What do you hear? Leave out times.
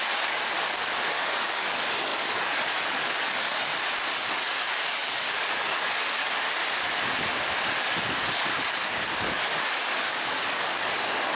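Heavy monsoon downpour pelting a corrugated metal patio roof and pouring off its edge: a loud, steady, dense hiss.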